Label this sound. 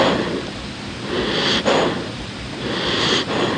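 dog breathing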